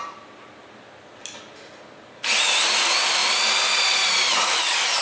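A corded electric drill drives a 2½-inch self-drilling screw through galvanized steel C-channel. After a couple of small clicks, the drill starts about halfway in with a loud, steady, high whine, then falls in pitch as it slows near the end.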